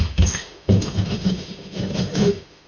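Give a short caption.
A rubber brayer rubbed back and forth over wet acrylic paint on heavy watercolor paper, smearing it: rubbing and squeaking in short, irregular strokes, with a few sharp knocks.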